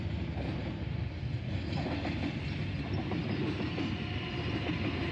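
Sydney Trains Waratah electric double-deck train running past close by, with a steady rumble of its wheels on the rails.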